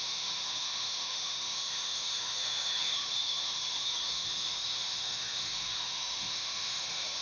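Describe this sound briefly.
Sawmill vertical band saw running as timber is fed through its blade: a steady, high-pitched hiss that barely changes.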